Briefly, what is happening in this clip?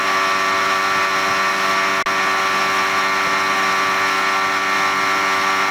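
Yamaha 130 hp two-stroke V4 outboard idling.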